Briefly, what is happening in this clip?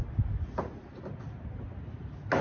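Plastic shelving unit being knocked together with a mallet: about twenty sharp knocks at uneven intervals, often in quick twos or threes.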